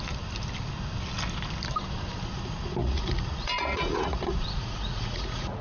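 Water pouring from a plastic bottle into a camping pan of scorched rice on a portable gas burner. There is a knock about two and a half seconds in, then a short clatter with a metallic ring as the pan's lid is set on.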